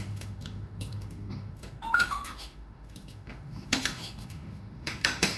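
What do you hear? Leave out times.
Eating at a table: scattered clinks and taps of a plate and utensils.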